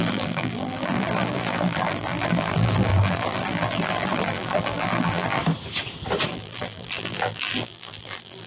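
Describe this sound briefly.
Hoover H-Wash 350 washing machine mid-wash on a Cotton 60°C cycle: the drum motor hums steadily.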